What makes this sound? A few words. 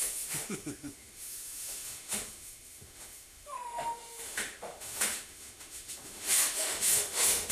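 cat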